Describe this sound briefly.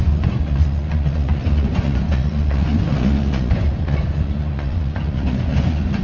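Freight train boxcars rolling past at steady speed: a continuous low rumble of steel wheels on rail with a running patter of clicks as the wheels pass over rail joints.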